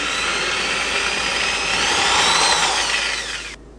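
Electric drill running as its bit drills out a stripped screw hole in a particle-board cabinet. The motor whine rises in pitch about two seconds in, falls again, and cuts off suddenly near the end.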